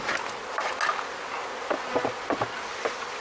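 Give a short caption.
Honey bees buzzing around an open hive, a string of short buzzes as single bees fly close past the microphone.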